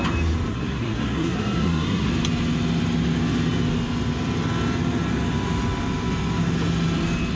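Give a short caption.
Case CX80 excavator's diesel engine and hydraulics running under load, heard from inside the cab, its pitch shifting as the boom and thumb are worked.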